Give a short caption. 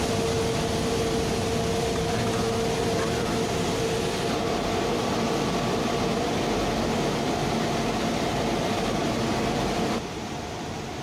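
Steady drone of workshop machinery carrying a few constant hum tones, with a faint click now and then.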